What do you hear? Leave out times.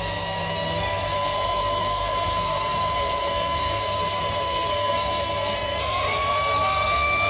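Lab rotor–stator homogenizer's electric motor and high-speed dispersing head running in a beaker of liquid, whipping it into a white emulsion.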